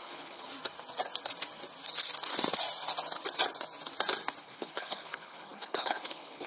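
Homemade steel pedal bin being worked by foot: a run of light clicks and rattles from the pedal linkage and lid, loudest around two to two and a half seconds in.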